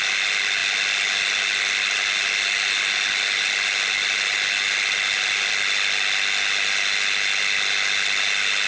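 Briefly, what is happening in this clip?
The loudspeaker of a Philips TX711 portable black-and-white TV gives out a loud, even static hiss.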